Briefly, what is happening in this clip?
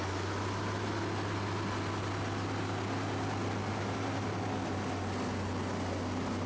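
Heavy diesel construction machinery running steadily with a deep, constant drone.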